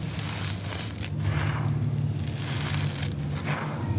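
Dry crumbled sand-cement powder and small gritty lumps crunching and crackling as hands scoop them up and let them spill, close to the microphone, with a few sharper crackles and a steady low hum underneath.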